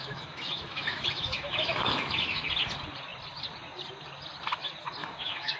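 A flock of house sparrows chirping busily, with wing flutters as birds land and take off; the chirping thins out after about three seconds. One sharp tap about two seconds in.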